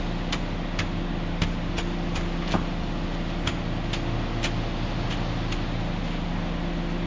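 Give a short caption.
An engine running steadily.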